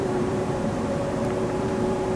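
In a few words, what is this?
hum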